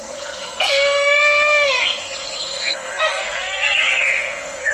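Brahminy kite calling: long, drawn-out 'pee-aa-aa' cries about every two seconds. Each call sweeps up quickly, holds its pitch, then slides down at the end.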